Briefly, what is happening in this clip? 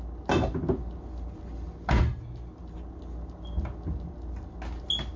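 Scattered knocks and thuds of kitchen items being handled and set down on a counter.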